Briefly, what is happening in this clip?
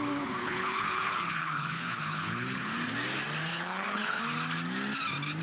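Toyota 2JZ straight-six in a drifting Nissan 200SX, revving up and falling back again and again, with the tyres squealing and skidding through long slides.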